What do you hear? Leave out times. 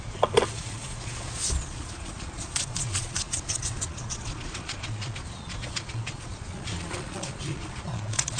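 Guinea pig crunching and chewing a slice of raw yellow capsicum (bell pepper).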